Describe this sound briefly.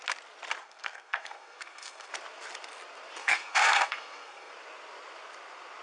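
Footsteps and rattling gear heard through a body-worn camera as its wearer walks.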